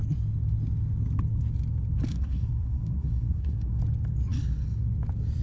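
Light metallic clicks and a brief rattle of a fishing lure's hooks and hardware as they are worked loose from a barracuda's mouth, over a steady low rumble.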